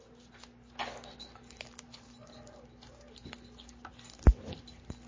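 Slime with beads being squished and stretched by hand: scattered small sticky clicks and crackles, with one dull thump about four and a half seconds in.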